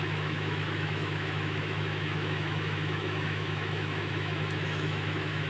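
Steady low hum with an even hiss underneath; no stitching sound stands out above it.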